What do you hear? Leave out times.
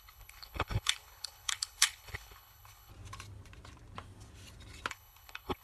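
Sharp plastic clicks and knocks from the black plastic cover of a GM Vectra electric door lock (Kiekert) being pressed and snapped onto its housing by hand.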